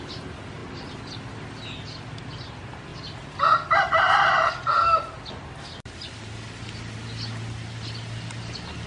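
A rooster crows once, about three and a half seconds in, a call lasting about a second and a half. Faint short bird chirps sound throughout, and a low steady hum comes in about five and a half seconds in.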